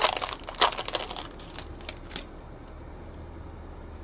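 Trading-card pack wrapper being torn open and crinkled by hand: a burst of crackling through the first second and a half, a few more crinkles around two seconds in, then it stops.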